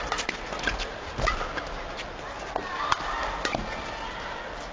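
Badminton rackets striking a shuttlecock in a fast rally: sharp, irregular cracks about every half second to second, with brief squeaks of shoes on the court and a low arena crowd murmur underneath.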